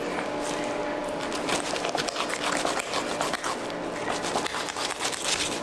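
Knife cutting and scraping along a bluefin tuna's backbone and rib bones, a busy run of short scratchy strokes.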